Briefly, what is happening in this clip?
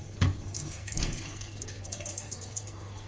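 Water sloshing in a stainless-steel mixer-grinder jar as it is rinsed of ground masala, with small metallic clinks and knocks against the steel.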